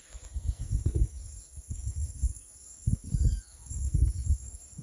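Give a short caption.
Outdoor ambience: a faint steady high insect buzz.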